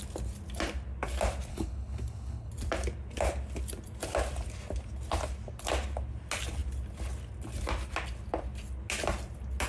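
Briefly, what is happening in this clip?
Spoon stirring and tossing cauliflower florets in a plastic mixing bowl, coating them in sauce.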